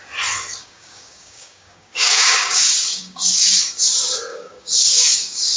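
Wide wall brush swishing on plaster as tinted primer is brushed on: a run of short scratchy strokes, about two a second, starting about two seconds in.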